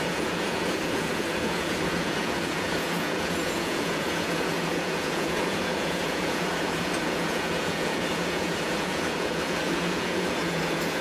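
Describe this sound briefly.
A long freight train of open-top wagons rolling past at close range: a steady, unbroken rumble of steel wheels on rail.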